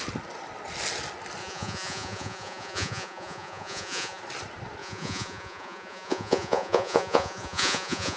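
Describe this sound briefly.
A plastic courier mailer bag and a clear plastic inner bag crinkling and rustling as hands pull and work at them to open the parcel.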